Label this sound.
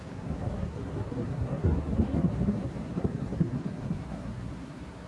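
thunderstorm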